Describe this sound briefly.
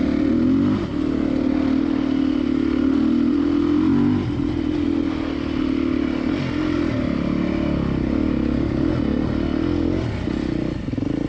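Veteran vehicle's engine running steadily under way, a loud constant drone that rises and falls a little in pitch.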